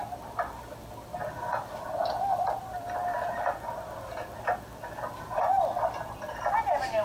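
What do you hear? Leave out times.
Tinny sound playing from a tablet's small speaker.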